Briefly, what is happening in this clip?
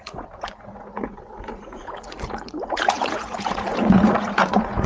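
Water splashing and sloshing as people wade through shallow, muddy canal water, with a bucket moved through the water.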